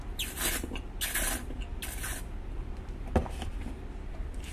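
Small soy-milk carton being drunk from: three short, hissy slurping sips close together, then a single sharp knock a little past three seconds in.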